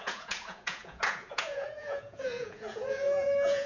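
Two people wrestling on a sofa: several sharp hand smacks in the first second and a half, then a long, drawn-out high-pitched vocal cry that wavers slightly in pitch, with laughter around it.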